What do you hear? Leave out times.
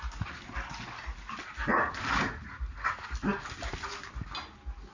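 Dog barking several times in short, sharp bursts.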